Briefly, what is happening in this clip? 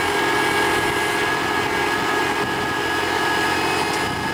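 Tractor engine running steadily while driving a mounted backhoe digging soil, with a steady whine over the engine noise.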